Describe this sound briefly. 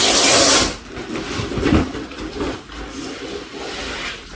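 A 10 kg weight vest being taken off.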